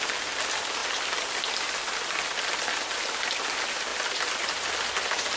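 Steady rain falling: an even hiss with scattered individual drops pattering through it.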